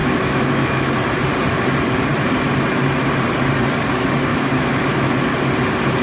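Steady mechanical hum of running machinery with several constant low tones, like a fan or pump, with a few faint light clicks in the first couple of seconds and again near four seconds in.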